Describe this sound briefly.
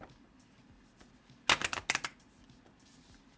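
A deck of cards being shuffled by hand before a card is drawn.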